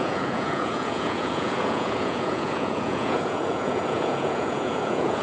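GrillBlazer Su-VGun propane searing torch burning with a steady, even rushing hiss of flame as it toasts hamburger buns.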